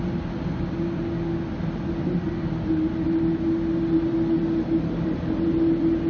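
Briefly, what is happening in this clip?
Jet airliner taxiing.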